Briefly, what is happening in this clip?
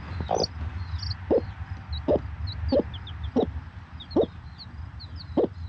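Mother hen clucking to her chicks, under a week old, which peep in short, high, falling chirps.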